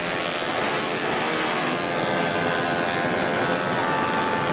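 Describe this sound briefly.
Drag bike engines revving hard as the bikes accelerate down the strip, with a high engine note whose pitch climbs again and again.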